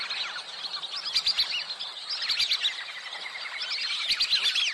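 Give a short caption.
A flock of whistling ducks calling: many high, thin whistles overlapping in a dense, continuous chatter.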